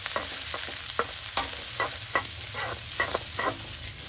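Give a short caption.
Minced garlic, shallots and chillies sizzling in hot oil in a metal wok, stirred with a metal spatula that scrapes and clicks against the pan many times.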